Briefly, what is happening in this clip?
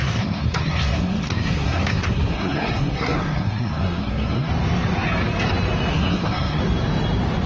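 Banana slices frying in a large kadai of hot oil while a long-handled perforated metal skimmer stirs and scoops them, clinking and scraping against the pan in many short irregular clicks. A steady low rumble of street traffic runs underneath.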